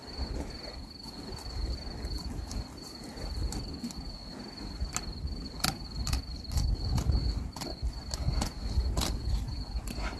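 Crickets chirping in one steady high trill, with scattered sharp clicks and scrapes from a knife filleting a fish on a cutting board, more of them in the second half.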